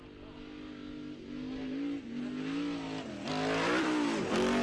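Trophy Truck racing engine revving hard under full throttle, with brief dips in revs about two and three and a half seconds in. It grows louder as the truck nears, and its pitch dips sharply and recovers about four and a half seconds in.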